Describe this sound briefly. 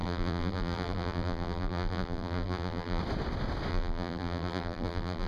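Steady wind rush on the microphone of a camera moving at road speed, over the vehicle's running and road noise.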